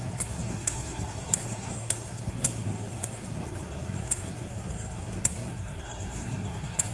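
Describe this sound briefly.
Engine of a large wooden river cargo boat running steadily as it passes, a low even hum. A faint steady high whine and scattered sharp clicks sit over it.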